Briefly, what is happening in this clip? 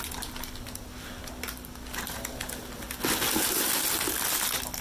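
Packing paper rustling and crinkling as it is handled and searched through, in two spells.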